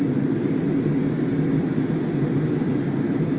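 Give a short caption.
Cabin noise of an Airbus A320-family airliner in flight: a steady, even, low drone of engines and airflow heard from a window seat, with no change.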